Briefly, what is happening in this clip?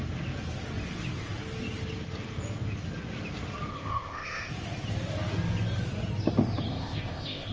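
Birds chirping over steady outdoor background noise.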